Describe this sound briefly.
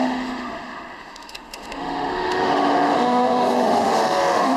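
High-performance car engines accelerating hard past a track straight, one after another, each rising in pitch and dropping back at every gear change.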